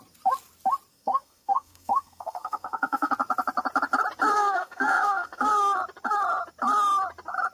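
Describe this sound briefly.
White-breasted waterhen calling: a few spaced notes that speed up into a rapid stuttering run.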